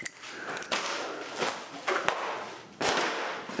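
Stiff old aircraft covering fabric crackling, with several sharp snaps about two-thirds of a second apart.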